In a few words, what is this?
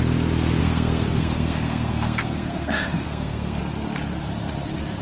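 vehicle engine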